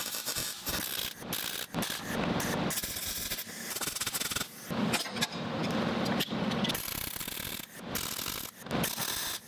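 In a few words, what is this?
MIG welder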